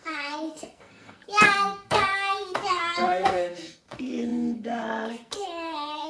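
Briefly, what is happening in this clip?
A toddler singing, a string of drawn-out sung notes one after another with short breaths between.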